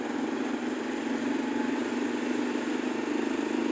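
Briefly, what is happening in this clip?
Motorcycle engine running steadily while it is ridden along a street, heard from the rider's seat.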